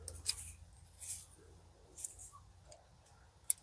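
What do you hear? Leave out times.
Scattered small clicks and scrapes of a car battery's positive terminal clamp being worked loose on its post by gloved hands.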